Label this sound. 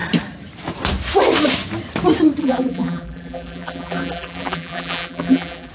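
human voice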